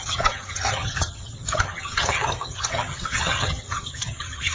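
Water splashing and trickling in a sink as hands scrub and rinse a baby monkey, in irregular short splashes.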